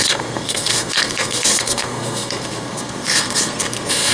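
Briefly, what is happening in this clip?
A square sheet of paper being folded by hand: irregular rustling and crinkling as a corner is turned over, with short, sharp scrapes as fingers press the crease flat against the table.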